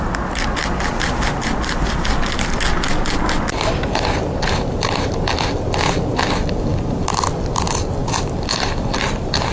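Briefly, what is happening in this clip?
Eastern cottontail rabbit chewing a raw kale stem close to the microphone.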